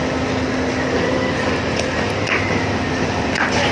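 Two short, sharp knocks about a second apart, the first about two and a half seconds in, over a faint steady hum.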